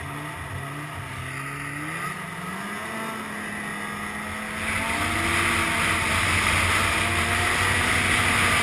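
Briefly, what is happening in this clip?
2005 Ski-Doo GSX 600 snowmobile's two-stroke engine heard from the rider's seat.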